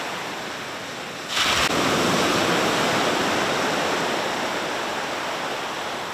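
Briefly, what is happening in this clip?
Sea surf washing onto a sandy shore, a steady rush of breaking waves that slowly fades.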